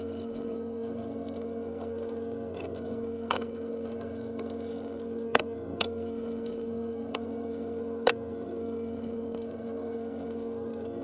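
Aluminium foil rustling and crinkling as it is pressed down over the mouths of mason jars, with four sharp clicks or taps spread through, over a steady hum.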